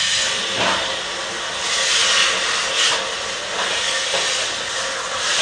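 Steady hissing noise from restaurant kitchen machinery, with irregular louder swells of hiss.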